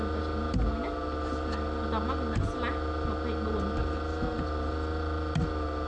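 Steady electrical hum with three sharp computer keyboard keystrokes, spaced a couple of seconds apart, as an IP address is typed.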